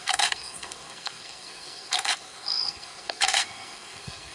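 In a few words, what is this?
camera shutter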